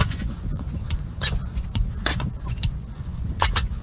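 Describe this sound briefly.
A knife scraping and cutting at drywall around a ceiling patch: many short, irregular scraping strokes over a steady low rumble.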